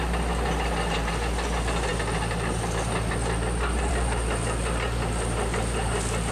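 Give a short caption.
Radio-controlled Carson cable excavator's electric drive and winch gearing running steadily, a low hum with a fast clicking rattle, as it moves its clamshell grab.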